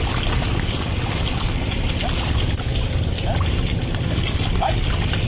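Water and mud sloshing and trickling as a wooden leveller board is dragged by a pair of bullocks through a flooded paddy field, over a steady low rumble. A few short calls are heard, the loudest about four and a half seconds in.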